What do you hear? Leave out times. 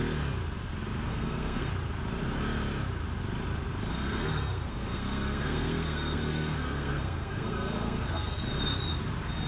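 Motorcycle engine running at low road speed, its pitch rising and falling with the throttle.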